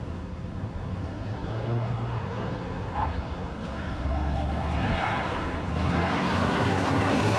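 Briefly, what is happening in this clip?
Peugeot 206 car engine revving up and down as it accelerates and brakes through slalom cones.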